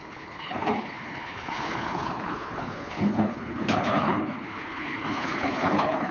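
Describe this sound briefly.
Heavy steel trailer ramps being pulled out and dropped into place, clanging and banging several times over a running engine.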